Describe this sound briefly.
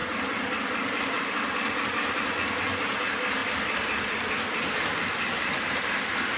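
Lionel model trains running on three-rail track: a steady whir and rumble of electric motors and wheels.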